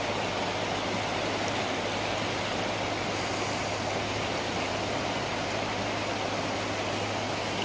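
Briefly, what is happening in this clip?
Shallow river rushing over rocks in riffles, a steady, even sound of running water.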